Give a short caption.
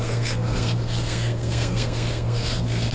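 Large kitchen knife sawing through a whole watermelon's rind and flesh: faint, irregular cutting strokes over a steady low hum.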